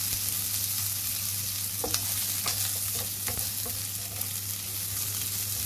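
Chopped garlic, ginger, onion and red bell pepper sizzling in oil in a frying pan, stirred with a wooden spatula that clicks and scrapes against the pan now and then, with a sharper knock near the end. A steady low hum runs underneath.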